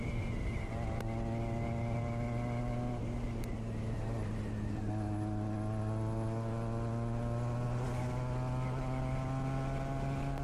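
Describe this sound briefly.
Benelli TNT 300 parallel-twin motorcycle with a loud aftermarket exhaust, ridden hard. The engine note climbs in pitch through each gear and drops back at each upshift, again and again, over a steady rush of wind.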